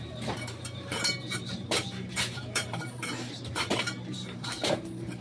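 Metal hand tools clinking and scraping on broken concrete and rubble as a floor is dug out, with sharp irregular strikes every second or so over a steady low hum.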